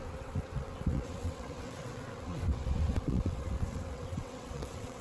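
Honeybee swarm buzzing in a steady hum, with low thumps and rumbling near the start and again about two and a half seconds in.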